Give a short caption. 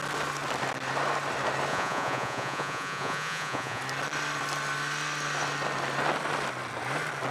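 Snowmobile engine running under way through snow with a steady hum that swells and eases with the throttle, and louder stretches of rushing noise as it speeds up.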